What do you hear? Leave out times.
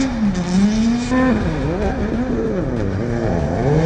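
Hyundai i20 WRC rally car's turbocharged four-cylinder engine at racing speed, its revs rising and falling in quick repeated swings as the car is driven hard through the corners.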